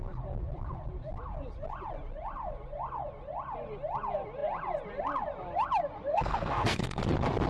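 Ambulance siren in a fast up-and-down yelp, about two rises and falls a second. About six seconds in it is cut off by a sudden loud, noisy crash with sharp knocks, a vehicle collision.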